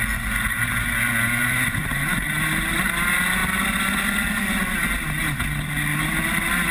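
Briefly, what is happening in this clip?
Rotax Max kart's 125 cc single-cylinder two-stroke engine heard onboard at racing speed. Its pitch climbs as the kart accelerates and drops as it slows, again and again.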